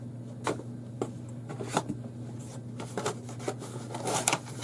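Small cardboard box being handled on a tabletop: scattered light taps, scrapes and rustles, over a steady low hum.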